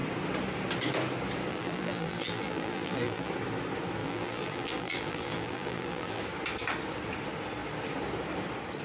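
Small steel valve-train parts clinking against a truck diesel's cylinder head as they are lifted out and set back by hand: a few sharp metal clicks, bunched together about a second in and again about six and a half seconds in, over a steady workshop background.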